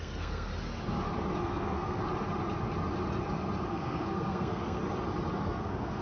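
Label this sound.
spatula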